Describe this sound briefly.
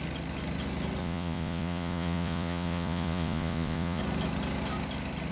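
Engine of a water-well drilling rig running steadily at a constant speed.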